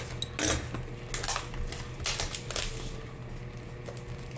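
Hands handling sealed trading-card packs on a table: light crinkling of the foil wrappers and a few sharp knocks, the loudest a little over half a second in.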